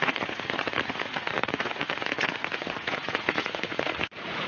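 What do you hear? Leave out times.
Heavy rain falling on a flat concrete rooftop where water is standing: a dense, steady patter of drops.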